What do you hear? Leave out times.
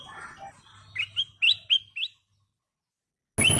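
Ruby-throated bulbul (kutilang emas) singing short, quick warbling phrases of whistled notes, several phrases with pauses between them.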